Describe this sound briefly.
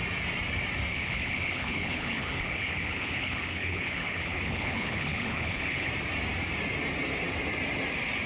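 Water spraying in a steady hiss, washing down a pickup truck.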